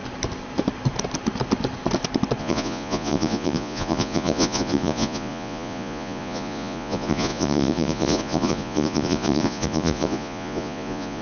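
Typing on a computer keyboard: a run of quick key clicks lasting about five seconds, a pause of about two seconds, then another run of about three seconds.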